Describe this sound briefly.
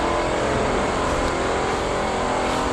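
An engine or motor running steadily, its even hum unbroken.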